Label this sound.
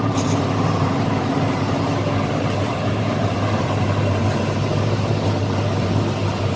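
shotgun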